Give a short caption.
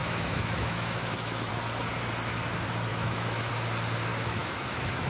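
Heavy rain pouring steadily in strong wind.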